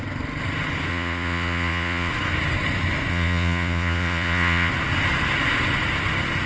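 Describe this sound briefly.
Suzuki DR350 single-cylinder four-stroke engine running as the dirt bike climbs a hill, with wind noise on the microphone.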